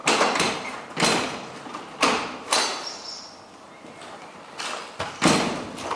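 Footsteps and scuffing on rubble as someone climbs in through a window: about six short, loud crunching scrapes, each fading away within half a second, in two clusters with a quieter gap in the middle.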